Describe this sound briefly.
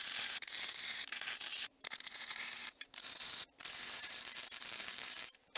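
Electric arc welding on steel angle iron.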